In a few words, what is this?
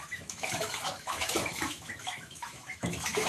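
water splashing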